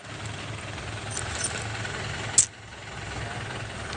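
Air compressor running with a steady low hum while a tyre is pumped up, with one short, loud hiss of air about two and a half seconds in.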